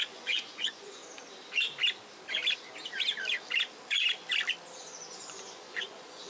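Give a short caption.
A flock of budgerigars chattering: many quick, high chirps and squawks in irregular flurries.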